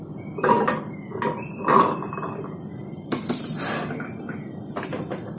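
Pomegranate seeds dropped by the handful into the plastic jar of an Usha food processor, landing in several short, irregular rattling bursts.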